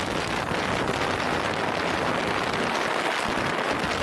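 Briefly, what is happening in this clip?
Wind rushing over the microphone of a camera mounted on a moving motorcycle.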